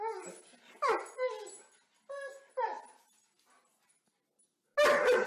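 A Doberman and a kitten trading short whining, mewing calls: about five brief calls that bend in pitch, then a louder, longer call near the end.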